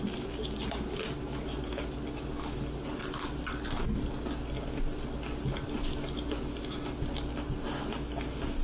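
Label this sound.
chewing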